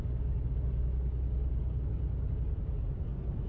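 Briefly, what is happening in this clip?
Semi truck's diesel engine and road noise heard inside the cab while driving at highway speed: a steady low drone.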